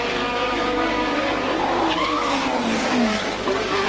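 Formula 3000 race cars' V8 engines running at racing speed, with one engine note falling steeply about two to three seconds in and a skid of tyres as a car slides off the track.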